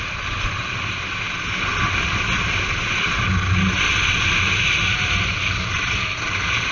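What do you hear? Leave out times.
Go-kart engine running at racing speed, heard from a camera on the kart itself, mixed with wind and wet-track spray noise. The sound stays steady.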